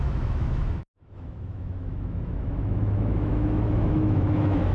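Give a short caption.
Road traffic noise.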